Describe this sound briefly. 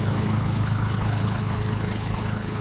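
Honda HRC216 commercial 21-inch walk-behind mower's single-cylinder four-stroke engine running steadily while cutting grass.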